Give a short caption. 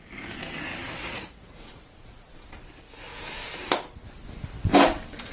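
Steel scriber scratching around the edge of a sheet-metal pattern on tin plate, in two short stretches, with a few sharp knocks.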